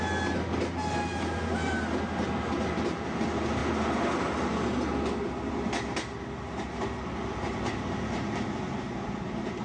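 High Speed Train coaches rolling past, wheels clicking over rail joints, then the rear Class 43 power car passes about five and a half seconds in with a clank. The train's sound fades steadily as it moves away.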